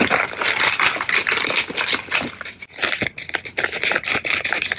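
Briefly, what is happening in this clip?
Plastic packaging of frozen fish balls crinkling as the bags are handled, cut open and emptied, with small clicks and knocks as the frozen balls drop into plastic storage tubs. There are a few brief pauses.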